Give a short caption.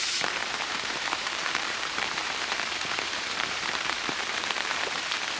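Steady rain falling.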